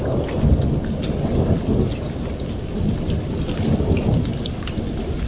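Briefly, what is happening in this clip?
Rolling thunder rumbling almost without pause and swelling several times, over steady rain falling on the yard and pavement, picked up by a security camera's microphone.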